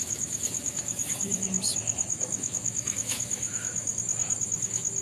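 A cricket trilling steadily in a high, rapidly pulsing tone, with a few faint clicks.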